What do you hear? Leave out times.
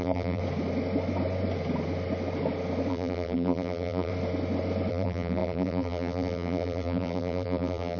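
Sailboat's outboard motor running steadily.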